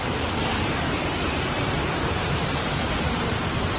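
Steady rushing noise of falling water from a waterfall, even and unbroken.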